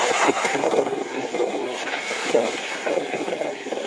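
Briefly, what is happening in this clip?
Caterpillar crawler bulldozer working: its diesel engine runs under load and the steel tracks clatter as the blade pushes soil to cut a V-ditch.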